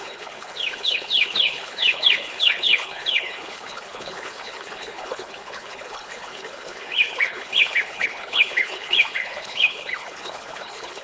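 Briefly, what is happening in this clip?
Birdsong over a steady rush of running water, like a stream.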